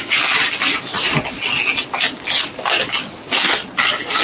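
White plastic poly mailer bag rustling and crinkling in irregular short bursts as hands work the packed contents out of it.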